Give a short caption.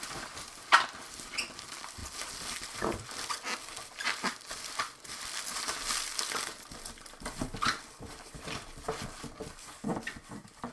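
Bubble wrap crinkling and rustling as it is pulled open and handled, with sharp crackles.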